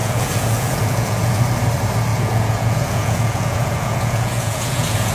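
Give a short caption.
Food sizzling on a teppanyaki steel griddle, an even hiss over a steady low hum.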